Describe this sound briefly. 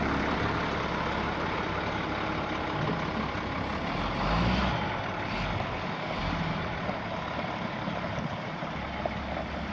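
International DT466 7.6-litre inline-six diesel engine of a 2002 International 4700 dump truck running at a steady idle.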